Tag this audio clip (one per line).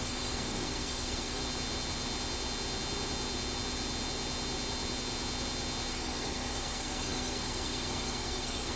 domestic-appliances
spin
spin-cycle
washing
washing-machine